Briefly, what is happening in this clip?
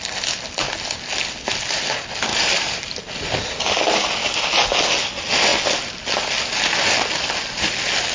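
Bubble wrap and a plastic bag crinkling and crackling as hands unwrap a packed part, with many sharp crackles throughout.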